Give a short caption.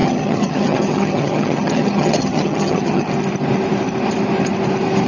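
Car engine running at low speed, a steady hum heard from inside the cabin, with scattered light clicks over it.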